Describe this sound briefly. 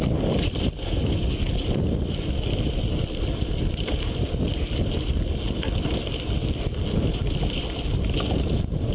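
Mountain bike ridden over a rough dirt singletrack: steady wind buffeting on the microphone over the rumble and rattle of tyres and frame on the bumpy trail, with an occasional sharper knock.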